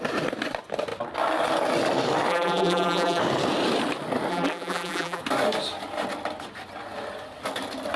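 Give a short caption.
Skateboard wheels rolling on concrete, a steady rough rumble, broken by sharp clacks of the board popping and landing.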